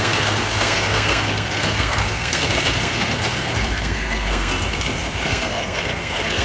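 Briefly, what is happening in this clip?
HO-scale slot cars running laps on the track, their small electric motors whirring steadily over a low hum, with a few short beeps.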